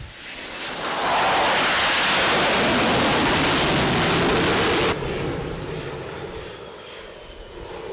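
F/A-18 Super Hornet jet engines on a carrier flight deck: a jet roar that swells to a loud, even rush, drops off suddenly about halfway through, then carries on as a lower jet noise with a faint high whine.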